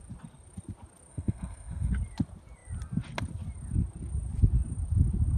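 Horse cantering on grass turf, its hoofbeats thudding in repeated low strikes that grow denser about one and a half seconds in.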